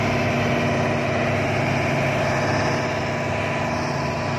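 Hitachi 200-class hydraulic excavator's diesel engine running steadily as the machine drives up onto a truck's trailer, easing off slightly about three seconds in.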